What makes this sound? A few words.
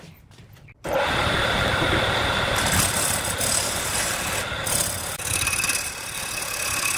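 wood lathe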